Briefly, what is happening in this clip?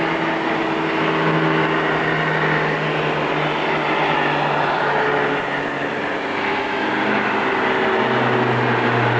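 CNC plasma cutting table cutting sheet metal: the steady hiss of the plasma arc and its air.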